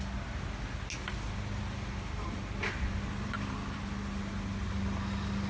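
Small scissors snipping at cast-net line wrapped around a turtle's leg: a few sharp clicks, the loudest about half a second in, then a few fainter ones. Under it runs a steady low hum.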